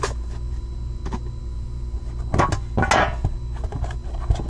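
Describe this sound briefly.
A trading-card box and its tin case being handled and opened: scattered clicks, taps and short rustles, with a few louder clusters, over a steady background hum.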